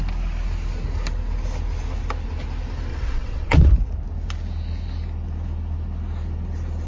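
A Ford F550 truck's engine idles steadily, heard from inside the cab as a low hum. About three and a half seconds in there is a single loud thump.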